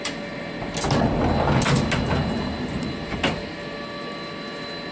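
CNC lathe's sliding guard door being opened, with a cluster of clunks and knocks about a second and a half to two and a half seconds in and a single click about three and a half seconds in, over a steady faint machine hum.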